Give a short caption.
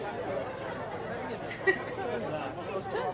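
Overlapping chatter of several people talking at once, with no one voice standing out.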